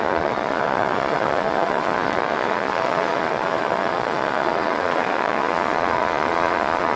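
Airliner jet engines running steadily: an even rush of noise with a thin, steady whine in it.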